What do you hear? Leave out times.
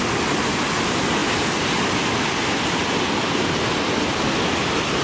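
Fast-flowing water rushing and churning into white water through a concrete dam canal, a steady, unbroken rush.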